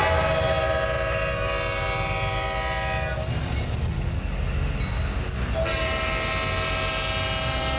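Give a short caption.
Diesel freight locomotive air horn sounding a multi-note chord over the low rumble of the train.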